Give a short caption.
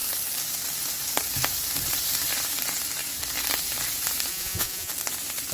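Onion, garlic and ginger-garlic paste with turmeric sizzling in a little hot oil in a nonstick pan, a steady hiss. Scattered light ticks come from a silicone spatula stirring the spice mixture.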